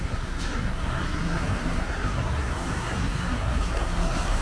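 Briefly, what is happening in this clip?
Road traffic on a busy city street: a steady low rumble of passing vehicles' engines and tyres, swelling and easing as they go by.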